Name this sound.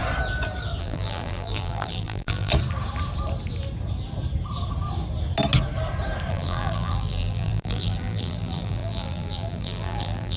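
rooster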